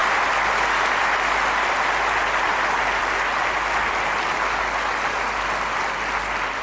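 Audience applauding: a hall full of people clapping in a steady patter that eases off slightly toward the end.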